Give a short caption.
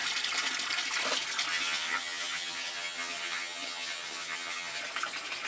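Steady splashing of a stream of water pouring from a spout into a small garden fish pond.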